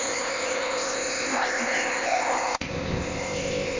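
Ryobi electric pressure washer running, a steady electric hum from its motor and pump with the hiss of the water jet. The sound breaks off for an instant about three seconds in and carries straight on.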